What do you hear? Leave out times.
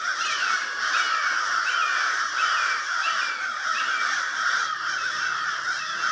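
A large flock of crows cawing all at once, many overlapping calls that never stop: crows mobbing a red-shouldered hawk.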